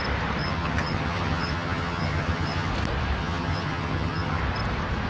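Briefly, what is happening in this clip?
Freight train's lead diesel locomotives approaching slowly, a steady low rumble, with a few sharp clicks.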